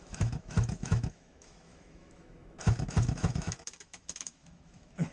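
Airsoft guns firing on full auto: two long bursts of rapid clicking shots at about five or six a second, and a few more shots near the end.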